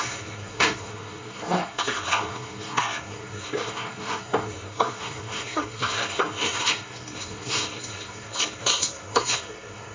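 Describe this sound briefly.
Metal utensils scraping and clinking against steel cookware: a spoon stirring in a large aluminium cooking pot and scraping a steel bowl out into it. It is a busy run of short scrapes and knocks.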